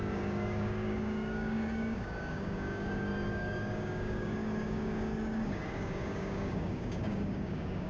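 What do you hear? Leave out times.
Ford Fiesta race car's turbocharged EcoBoost engine, heard from inside the cabin, accelerating hard around the track. Its pitch climbs steadily through each gear and drops at each upshift, with several gear changes.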